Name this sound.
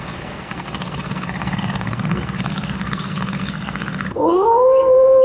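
wolf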